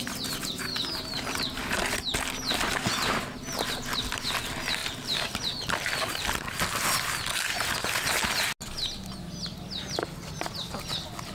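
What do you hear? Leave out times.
Birds calling with many quick, short chirps, dense in two spells with a sparser stretch between them.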